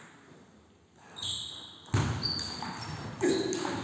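Table tennis rally: the ball clicks off the bats and the table, and shoes squeak on the hall floor. The loudest hits come about two seconds in and again about a second and a half later.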